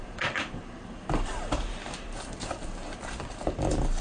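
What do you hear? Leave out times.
Hands handling a cardboard trading-card box and working at its plastic shrink-wrap.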